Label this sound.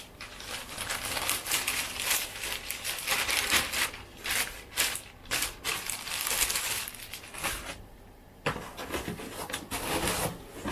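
plastic bag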